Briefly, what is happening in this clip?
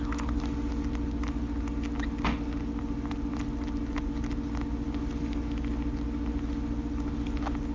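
Baby cottontail rabbit suckling formula from a miracle nipple on a feeding syringe: faint irregular wet clicks and smacks, over a steady low hum.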